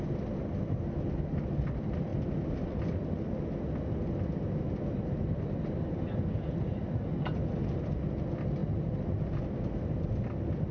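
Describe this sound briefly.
Cabin noise inside an Airbus A321 rolling on the ground after landing: a steady rumble from the landing gear and engines.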